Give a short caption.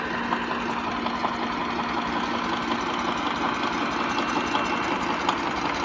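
A 1940s 12 hp Witte 12MD diesel electric plant running steadily at idle, its diesel engine knocking at an even rhythm with a steady tone held over it.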